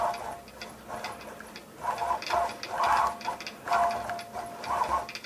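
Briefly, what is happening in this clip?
Longarm quilting machine free-motion stitching.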